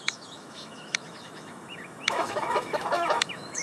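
Farmyard hens clucking among small birds chirping, with a louder burst of clucking about two seconds in lasting about a second. Two sharp clicks come in the first second.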